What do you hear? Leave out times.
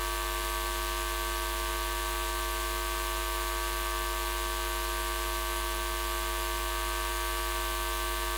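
Steady electrical hum and buzz made of several fixed tones over a faint hiss, unchanging in pitch and level.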